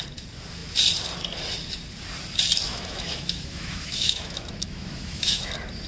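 Dry, gritty sand being scooped by hand and poured through the fingers into a steel basin: a continuous grainy hiss and rattle of falling grains, with about four louder rushes as handfuls drop, over a steady low rumble.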